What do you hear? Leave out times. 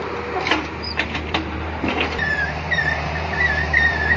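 Tata Hitachi EX200 crawler excavator's diesel engine running steadily.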